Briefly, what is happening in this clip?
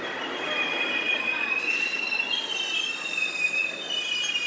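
New York City subway trains running through an underground station with a steady rumble and rattle of wheels on rail.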